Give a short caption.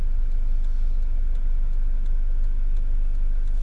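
Camper van engine idling while the vehicle waits at a junction, a steady low rumble heard from inside the cab.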